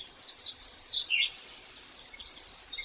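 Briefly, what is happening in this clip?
Small songbirds singing faintly.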